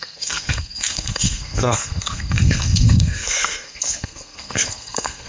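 Footsteps on a dirt path, an irregular series of soft low thuds with small clicks, mixed with the rubbing of a hand-held phone.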